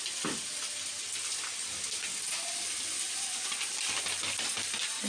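Onions frying in hot oil: a steady sizzle with scattered crackles and pops.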